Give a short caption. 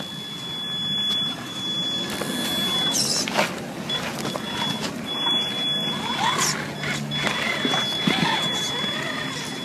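Traxxas Summit RC truck's electric motor and drivetrain whining in short spurts as it drives over gravel and climbs onto wooden planks, with tyres scrabbling and knocking on the wood.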